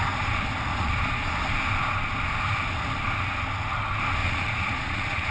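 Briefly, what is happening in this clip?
Wind rushing over a helmet-mounted camera on a fast downhill bicycle ride: a steady rush with a low rumble underneath.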